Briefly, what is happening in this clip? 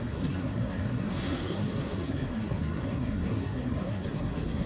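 A steady low rumble with no clear events or rhythm.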